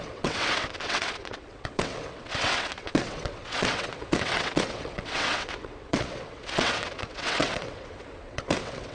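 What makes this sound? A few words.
fireworks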